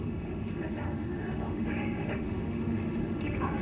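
A cabin PA announcement in a jet airliner's cabin, over the steady low rumble of the plane taxiing. The talking comes in two stretches, about a second in and again near the end.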